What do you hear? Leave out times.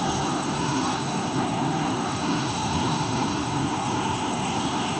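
Boeing CH-47 Chinook's twin turboshaft engines running steadily on the ground during start-up: a constant high turbine whine over a steady rushing noise.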